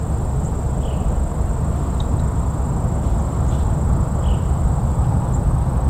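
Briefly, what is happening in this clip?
Woodland insect chorus: one steady high-pitched insect drone.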